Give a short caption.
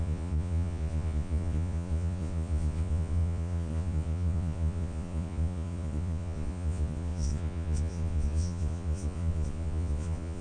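Steady low rumble of an airliner's engines and airflow heard inside the passenger cabin as the plane descends to land.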